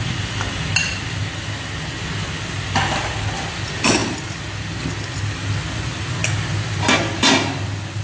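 Chicken pieces sizzling in a metal kadai over a high gas flame, with a slotted metal ladle scraping and knocking against the pan about six times, most sharply about seven seconds in.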